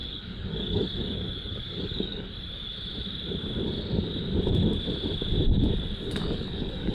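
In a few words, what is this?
insects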